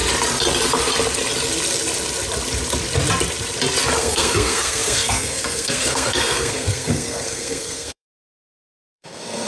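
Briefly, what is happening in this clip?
Beef and spices bhuna-frying in a stainless steel pot, sizzling steadily while a slotted steel spatula stirs and scrapes against the pot.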